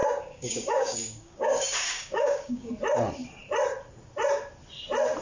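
A dog barking steadily, about eight barks evenly spaced a little under a second apart.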